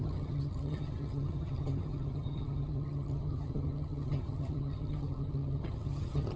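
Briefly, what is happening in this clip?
Inside a double-decker bus on the move: a steady low engine and road rumble.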